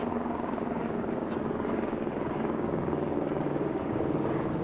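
Helicopter running steadily, a continuous engine-and-rotor drone.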